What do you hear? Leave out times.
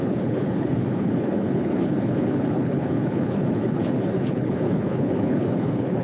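Steady cruise noise of a Boeing 787 heard inside the passenger cabin beside the wing.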